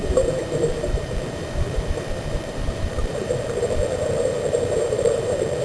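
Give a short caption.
Scuba regulator exhaust bubbles heard underwater.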